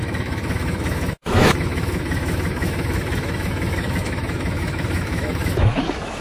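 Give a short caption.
Tractor engine running steadily.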